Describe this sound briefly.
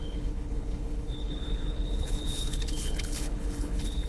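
Automatic car wash machinery heard from inside the car.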